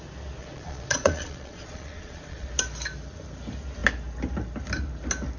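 A metal spoon stirring vegetables being sautéed in a pressure cooker pot, clinking and scraping against the pot's sides in a series of irregular sharp knocks over a steady low hum.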